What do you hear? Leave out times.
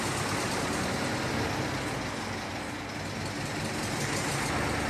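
Zetor 8045 tractor's four-cylinder diesel engine idling steadily, freshly cold-started after standing unused for a year.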